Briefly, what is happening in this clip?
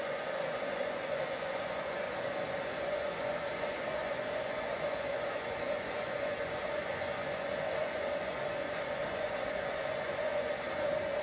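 Gas forge burner running with a steady, even rushing noise and a constant hum, unchanged while a titanium piece is heated in the flame.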